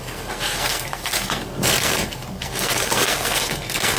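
Crinkly plastic snack and cracker packets rustling as they are handled and laid out, on and off.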